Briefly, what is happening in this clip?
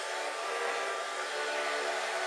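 Handheld hair dryer blowing steadily while drying a wet dog's fur.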